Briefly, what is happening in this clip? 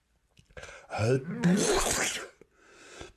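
A man's pained reaction to a foul-tasting mouthful: after a short silence, a gasping groan.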